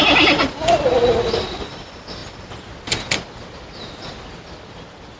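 Giant panda calling: a loud bleat-like call lasting about a second, then a second call that falls in pitch, and a short sound about two and a half seconds in.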